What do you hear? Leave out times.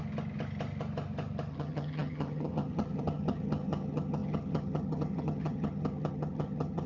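Yamaha SS110's small two-stroke single-cylinder engine idling steadily.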